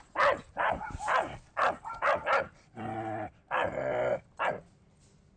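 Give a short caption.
Barking.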